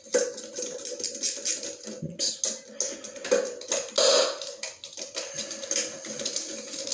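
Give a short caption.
Irregular small metal clicks and taps of a hand wrench and nut being worked on a small engine's ignition coil mount.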